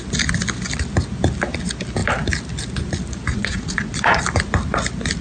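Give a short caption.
Wooden spoon stirring thick, curdy casein glue in a plastic tub: soft scraping with scattered clicks of the spoon against the tub, and a few sharper knocks.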